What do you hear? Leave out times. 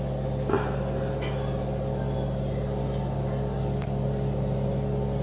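Steady mechanical hum made of several fixed low tones.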